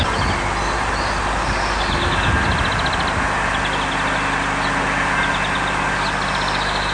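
Outdoor ambience with small birds singing fast trilling phrases over a steady low hum. A vehicle rumbles over the level crossing in the first half-second. The sound cuts off suddenly near the end.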